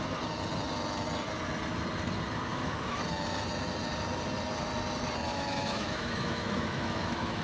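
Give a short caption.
Electric ride-on toy car (a child's Bentley replica) driving along tarmac: a steady whine from its small electric drive motors and plastic gearboxes, with its plastic wheels rolling on the asphalt. The whine's pitch wavers a few times as its speed changes.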